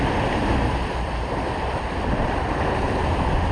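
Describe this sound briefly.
Wind buffeting the microphone over the steady rush of churned water beside a sportfishing boat, with the boat's engine running underneath.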